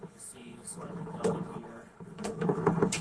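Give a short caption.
A person talking indistinctly in short stretches.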